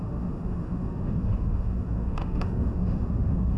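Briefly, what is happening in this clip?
Steady low rumble of tyre and engine noise inside a moving car's cabin at road speed.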